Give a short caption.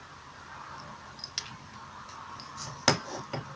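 Handling a small precision screwdriver set in its case: scattered clicks and taps of the metal handle and bits.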